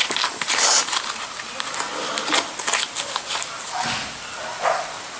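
Homemade base slime being stretched and pulled by hand, letting off a few faint sticky clicks and crackles.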